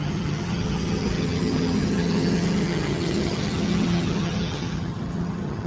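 A steady low motor hum with a rushing noise over it that swells and then falls away about four and a half seconds in.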